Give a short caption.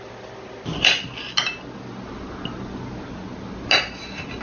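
A knife blade clinking against a ceramic plate while a plum is sliced on it.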